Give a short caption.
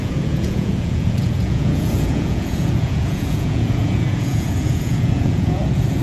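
Steady rumble of passing road traffic.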